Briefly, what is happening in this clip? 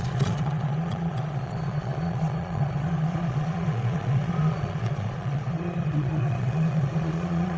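A steady low hum runs throughout.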